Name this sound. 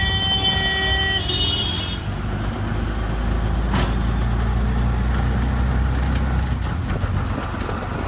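traffic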